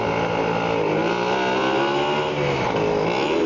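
A motor vehicle engine running loud. Its pitch sags about two and a half seconds in, then climbs again as it revs.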